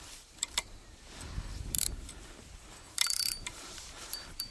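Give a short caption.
Spinning reel being cranked as a hooked fish is reeled in: bursts of rapid mechanical ticking with a thin whine, among scattered clicks and knocks.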